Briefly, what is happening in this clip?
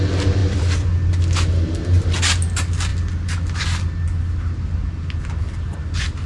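A Toyota Tacoma's hood being lowered.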